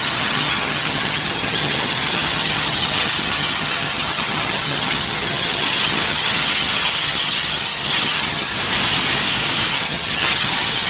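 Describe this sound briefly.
Passenger coaches of a fast through train running past: a steady rush of wheels on rail with clickety-clack over the rail joints.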